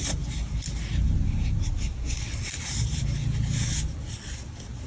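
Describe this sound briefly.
Soft rubbing and rustling of super bulky yarn against a crochet hook as half double crochet stitches are worked, broken by four small sharp clicks.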